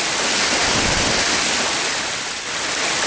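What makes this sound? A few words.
sea waves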